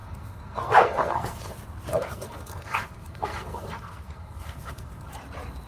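Dogs barking during a rough dominance scuffle between a pit bull puppy and an adult Rottweiler: one loud bark about half a second in, then about four shorter, softer barks.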